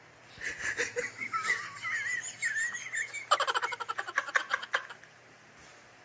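Stifled, high-pitched giggling, then a quick run of rapid giggles about three and a half seconds in, over a steady low hum.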